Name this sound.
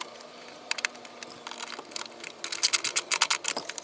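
electrical wiring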